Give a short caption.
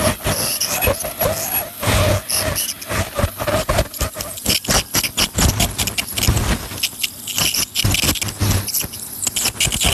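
Ultrasonic dental scaler working along a dog's teeth during a cleaning.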